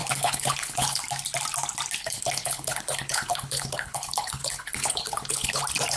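Water pouring and glugging out of an upturned plastic bottle into a bowl of liquid, splashing unevenly, over a steady low hum.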